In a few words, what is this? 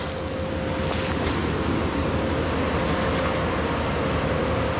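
chainsaw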